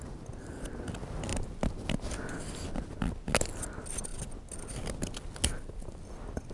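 Irregular small scrapes, clicks and crunches of a knife cutting at a hard, icy chunk set in packed snow.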